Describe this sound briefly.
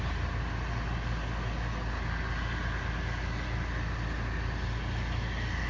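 Steady drone of diesel harvest machinery at work: a combine harvester running while it unloads grain by auger into a grain cart, together with the tractor pulling the cart. A constant high whine sits above the engine sound.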